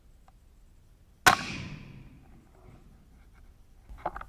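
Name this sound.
air rifle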